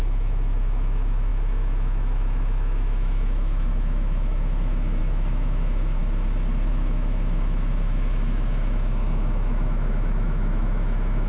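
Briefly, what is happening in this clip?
Deere 60G mini excavator's diesel engine running at a steady idle, a deep even drone heard from inside the cab.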